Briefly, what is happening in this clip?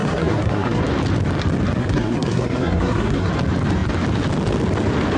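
A dense fireworks barrage: many shells bursting in quick, unbroken succession, a steady rumble of booms and crackles with no pauses.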